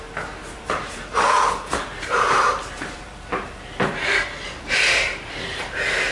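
A woman breathing hard through an exercise, with about half a dozen short, forceful exhales. Between them come light taps and thumps of hands and sneakers on a floor mat.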